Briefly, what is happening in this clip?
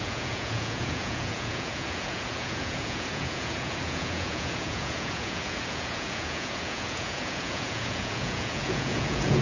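Heavy downpour hissing steadily on trees and garden foliage.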